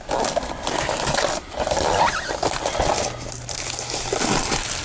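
Plastic shrink-wrap being peeled and crinkled off a cardboard trading-card box, with irregular crackles and small clicks.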